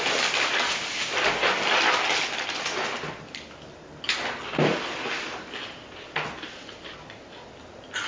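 Thin plastic produce bag crinkling and rustling as a banana is pulled out of it. Then a few separate sharp clicks and snaps as the banana is peeled, the loudest about four and a half seconds in.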